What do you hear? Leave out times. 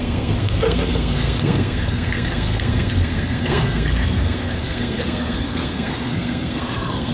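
Hand wrench tightening bolts on a Honda Wave S110 engine case: scattered, irregular sharp metallic clicks and clinks of the tool over a steady low hum.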